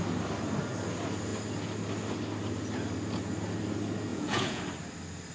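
Standing steam locomotive No. 778 with its tender being filled from a water tower: a steady low hum, broken by one sharp clank about four and a half seconds in, after which the hum drops away and the sound goes quieter.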